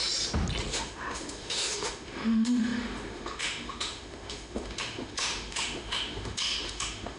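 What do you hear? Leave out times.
Close-up eating sounds: wet chewing, slurping and a run of short mouth smacks and clicks.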